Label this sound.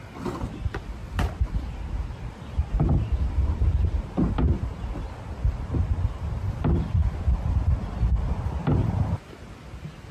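wooden door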